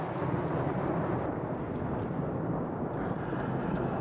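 Thunder rumbling loud and unbroken through heavy rain, turning duller about one and a half seconds in.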